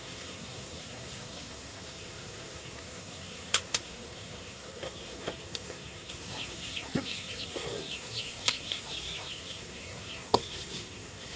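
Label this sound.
chicken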